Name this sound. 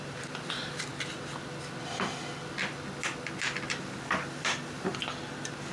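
plastic parts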